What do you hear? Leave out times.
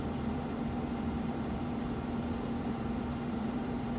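A steady low hum over a faint hiss, with no chime strikes or ticks standing out.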